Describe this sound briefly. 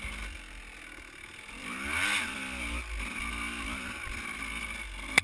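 Dirt bike engine revving up and down again and again as it is ridden along a rough trail.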